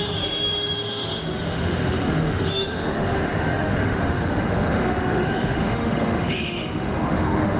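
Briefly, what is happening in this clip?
Steady, loud traffic din with scattered short horn toots and voices over it, starting suddenly after a brief silence.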